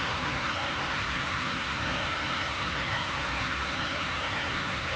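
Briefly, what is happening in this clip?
Steady, unchanging hiss with a faint low hum underneath.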